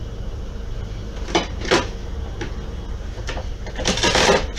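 Plastic clacks and knocks of a manual vegetable chopper dicing onion. A few scattered knocks, then a quick run of loud, sharp clacks near the end as the chopper is pressed down.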